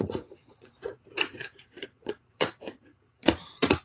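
Plastic wrap being peeled and crumpled off a boxed Funko Pop vinyl figure: irregular crinkles and sharp clicks, a few a second, the loudest about two and a half and three and a half seconds in.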